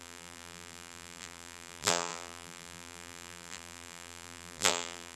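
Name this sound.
pistol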